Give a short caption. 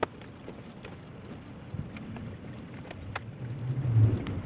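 Irregular plastic clicks, taps and knocks as the front bumper and grille of a 2009 Perodua Myvi are pushed and seated into place by hand.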